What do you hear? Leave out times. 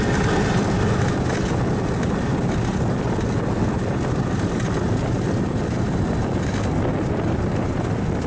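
Cessna 172's piston engine idling steadily, heard inside the cabin as the plane rolls out along the runway after touchdown.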